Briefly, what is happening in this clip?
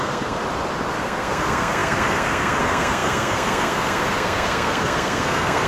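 Steady road and wind noise of a moving car.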